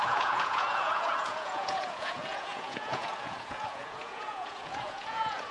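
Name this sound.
siren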